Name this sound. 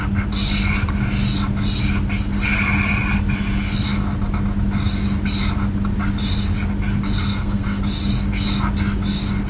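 marker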